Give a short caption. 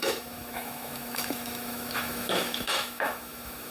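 Sharp metallic clicks and taps as a tool pries the lid off a small metal paint can, about ten in all.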